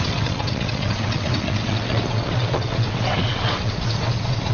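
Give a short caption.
Engine of a 1970s dentside Ford F-series pickup idling steadily, a deep even hum throughout.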